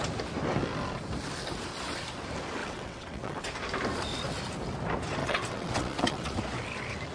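Canal tour boat under way: wind buffeting the microphone over a steady rush of water, with scattered light clicks and knocks.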